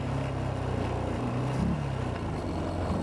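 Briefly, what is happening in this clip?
Honda TRX 350 ATV engines running as the quads ride through powder snow.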